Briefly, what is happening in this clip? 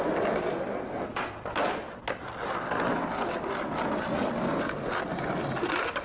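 Skateboard wheels rolling over pavement, broken by several sharp clacks of the board as tricks are popped and landed.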